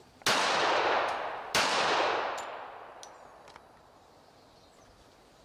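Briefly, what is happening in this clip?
Semi-automatic pistol firing live rounds: five single shots, each trailing off in a long echo.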